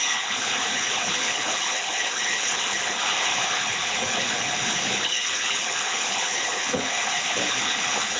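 Vertical band saw running and ripping a sengon log: a loud, steady, high hiss of the blade cutting through the wood, with a single knock about six and a half seconds in.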